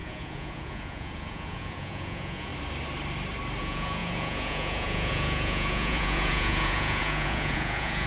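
Engine of a motor vehicle passing close in street traffic, growing louder to its loudest about five to seven seconds in and then easing, over a steady hiss of traffic.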